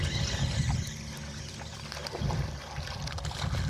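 Hooked bass thrashing and splashing at the water's surface as it is reeled in on a spinning reel and brought to the side of the boat.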